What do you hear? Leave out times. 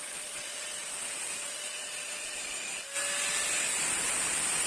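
Angle grinder with a thin cut-off disc cutting and grinding a small bolted metal bracket (a leaf-spring hanger plate), a steady motor whine under harsh grinding noise.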